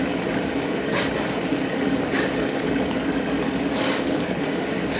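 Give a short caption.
Steady low hum with a few brief soft knocks.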